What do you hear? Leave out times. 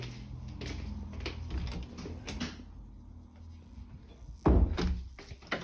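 Footsteps and small knocks on a laminate floor.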